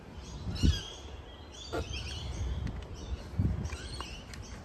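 Birds chirping in short calls, with a few soft low knocks and one sharp click.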